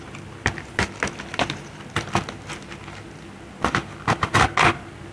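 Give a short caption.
Dry and fresh sal leaves crinkling and rustling in the hands as they are folded around marinated chicken into a leaf parcel: clusters of short crackles with quiet pauses between.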